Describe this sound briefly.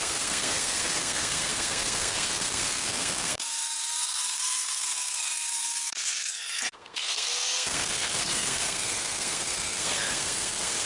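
Angle grinder with a flap disc grinding a 5160 spring-steel knife blade in long passes, with two short breaks where the grinder runs freely with a steady whine.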